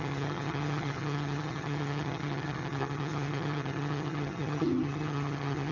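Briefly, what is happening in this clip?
Fire engine's diesel engine running at a steady idle, a loud even hum.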